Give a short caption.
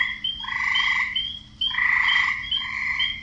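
Frogs calling.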